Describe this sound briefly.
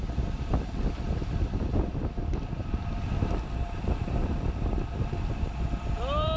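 Wind rushing over an action camera's microphone on a road bike moving at about 35–40 km/h, mixed with tyre and road noise.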